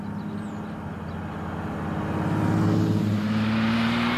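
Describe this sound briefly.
Ferrari 365 GT 2+2's 4.4-litre V12 accelerating hard, its note climbing steadily to high revs in long pulls.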